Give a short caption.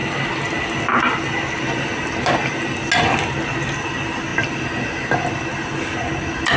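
Metal spatula clinking and scraping against a wok while curry is stirred.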